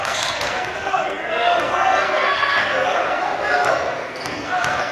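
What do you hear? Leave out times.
A basketball dribbled and bouncing on a hardwood gym floor, under steady spectator chatter and calls that echo through the hall.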